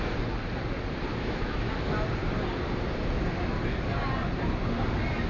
Wanhua District - Taiwan Railway
from Taipei station to Wanhua Station, Sony PCM D50 + Soundman OKM II
Zhongzheng District, 小南門, August 2013